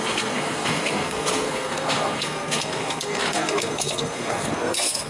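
Stainless steel mugs and ceramic cups clinking and clattering as coffee is prepared: a string of sharp clinks, with a denser, louder cluster about four and a half seconds in.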